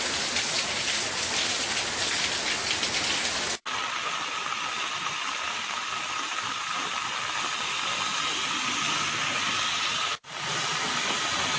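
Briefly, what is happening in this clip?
Heavy rain pouring steadily, a dense even hiss.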